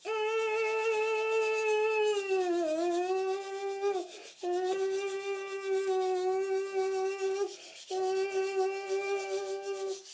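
A child's voice holds three long, steady notes on about the same pitch, the first dipping briefly in the middle. Under them runs a constant scratchy rasp: a digging tool scraping at a dig-kit block.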